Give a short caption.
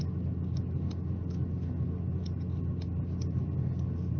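Carving knife making paring cuts in basswood: a quick series of short, crisp slicing strokes over a steady low hum.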